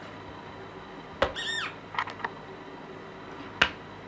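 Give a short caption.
Handheld hair dryer running steadily with a faint motor whine.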